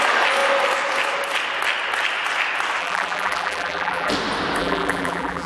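Table tennis ball clicks, the plastic ball bouncing and striking paddles and table, over a rushing noise that starts at once and swells again about four seconds in.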